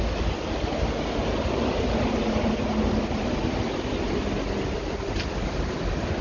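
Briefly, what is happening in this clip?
Steady rushing of flowing stream water, with a low rumble underneath.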